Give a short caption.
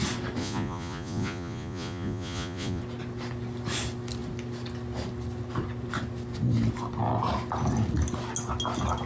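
A puppy and an adult dog play-wrestling.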